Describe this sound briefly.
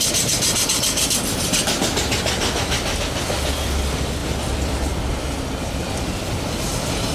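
Diesel-electric freight train passing.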